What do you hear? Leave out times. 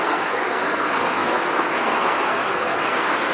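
Steady chorus of insects, a shrill, finely pulsing high trill over a soft hiss.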